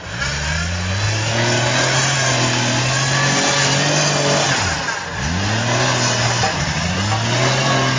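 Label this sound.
car engine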